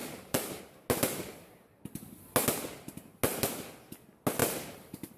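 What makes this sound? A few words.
fireworks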